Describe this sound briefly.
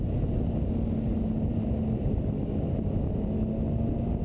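Loud wind rush over the onboard camera while riding a Yamaha R6 sport motorcycle. Under the wind, its 600 cc inline-four engine runs at a cruise, its pitch slowly rising and falling with the throttle.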